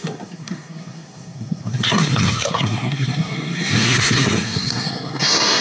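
Water sloshing and splashing around a kayak, with scattered knocks of handling, starting about one and a half seconds in. A short hiss comes near the end.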